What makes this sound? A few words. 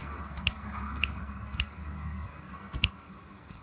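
clicks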